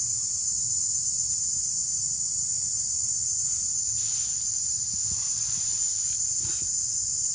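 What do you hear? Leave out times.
Steady, high-pitched drone of insects calling, with a low rumble underneath and a few faint ticks.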